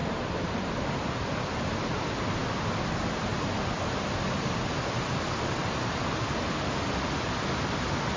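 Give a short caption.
Mountain stream rushing over boulders and rapids: a steady, even rush of water, its hiss shifting a little a few times.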